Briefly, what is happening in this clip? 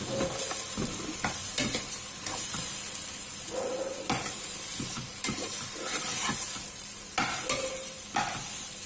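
Metal spoon stirring and scraping rice and vegetables in an aluminium pressure cooker, with sharp irregular clicks as it knocks the pot, over a steady sizzle of frying in ghee. The washed rice is being fried until its water dries off.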